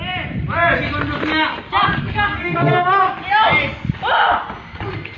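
People talking and calling out in short phrases, one after another.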